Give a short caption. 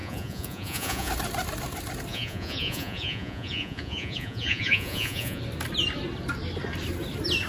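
Domestic pigeons cooing steadily, with bursts of wing-flapping and scattered bird chirps.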